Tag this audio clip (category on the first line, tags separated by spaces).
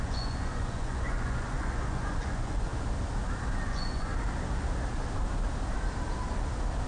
Soundscapes > Nature
soundscape raspberry-pi alice-holt-forest modified-soundscape sound-installation weather-data field-recording nature artistic-intervention natural-soundscape Dendrophone data-to-sound phenological-recording